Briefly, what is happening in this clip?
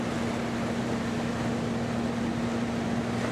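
Fire engine running steadily: a constant engine hum over a loud, even rush of noise.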